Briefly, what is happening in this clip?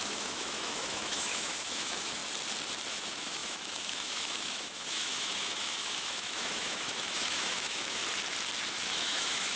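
Steady rain in thick drops falling on a camping tarp, a constant hiss.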